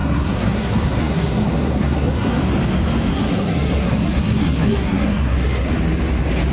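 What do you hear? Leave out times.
Road traffic passing on the street.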